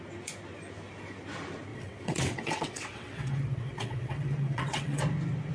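Clicks and light knocks of wires and a plastic mains charger being handled on a workbench, with a louder clatter about two seconds in. A low steady hum comes up about a second later.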